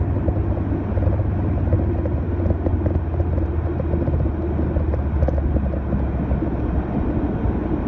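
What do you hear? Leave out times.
Cockpit sound of a Beechcraft King Air 200's twin turboprop engines and propellers running steadily on short final.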